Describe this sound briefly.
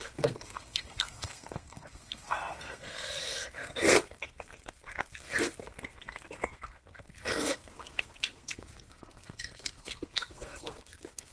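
Close-miked mukbang eating: biting, chewing and sucking braised lamb head meat off the bone.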